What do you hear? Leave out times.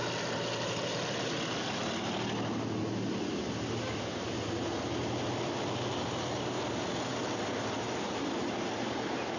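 Diesel locomotive hauling a passenger train, its engine running steadily and growing louder as it approaches and passes close by.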